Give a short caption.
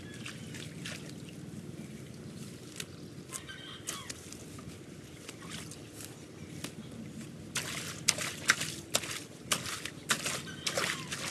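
Muddy water trickling and pouring along a concrete drainage channel, with scattered sharp clicks and scrapes from a long-handled hoe working in the water and weeds, bunched in two busy spells.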